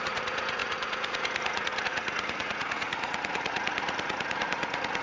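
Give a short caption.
Vibratory rammer (jumping-jack tamper) with a small petrol engine running just after a warm start with the choke closed.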